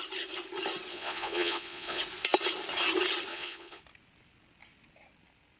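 A ladle stirring and scraping chicken masala as it sizzles and fries in an aluminium pot, with a sharp knock near the middle. The sound cuts off abruptly about three and a half seconds in and is followed by a much quieter stretch.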